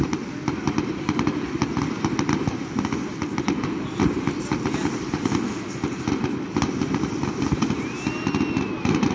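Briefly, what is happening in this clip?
Fireworks display, with bangs and crackles going off in quick succession and without a pause.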